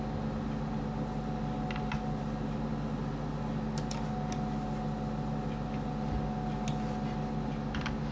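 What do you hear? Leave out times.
A handful of scattered clicks from a computer keyboard and mouse.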